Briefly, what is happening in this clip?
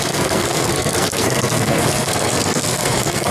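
A stream running over rocks: a steady rush of water flecked with many small splashes and trickles.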